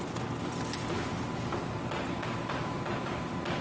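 Chalk writing on a blackboard: an irregular series of about ten sharp taps as the letters are struck out by hand.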